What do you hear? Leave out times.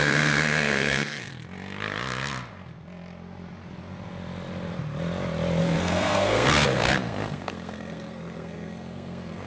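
Quad bike engine loud and close.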